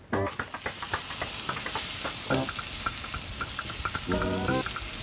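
Asparagus spears and a bone-in leg of lamb sizzling on a barbecue grill's grates: a steady hiss with fine crackling that starts about half a second in.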